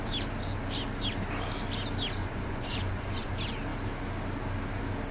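Wild birds chirping, many short quick calls one after another, over a faint steady low hum.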